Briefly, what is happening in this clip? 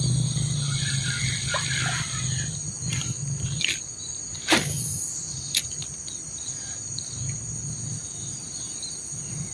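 A steady, high-pitched insect chorus runs throughout.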